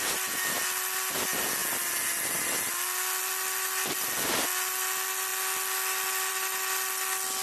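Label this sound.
power polisher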